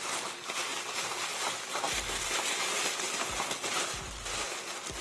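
Wrapping being torn and crumpled off a boxed perfume bottle: a steady rustling, crackling noise with a few soft low thumps from handling the package.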